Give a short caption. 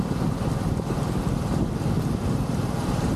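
Motorcycle engine running at riding speed under heavy wind rumble on the bike-mounted camera's microphone.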